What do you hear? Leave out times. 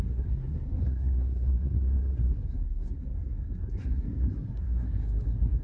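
Cabin noise inside a moving city bus.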